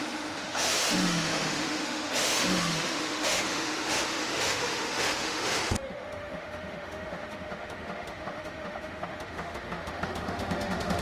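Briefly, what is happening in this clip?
Water-cooled 60° 23-litre V12 gasoline engine running on its short open exhaust stacks.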